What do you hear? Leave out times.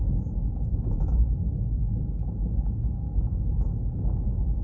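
Car driving at low speed, its engine and tyre rumble heard from inside the cabin as a steady low drone.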